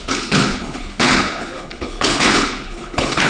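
A series of heavy thuds, roughly one a second, each a sharp strike with a short tail.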